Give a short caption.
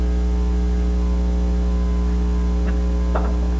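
Steady electrical mains hum with a stack of even overtones, unchanging throughout.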